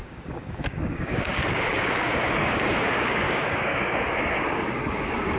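Wind buffeting the microphone over the rush of surf breaking on the shore, growing about a second in and then holding steady.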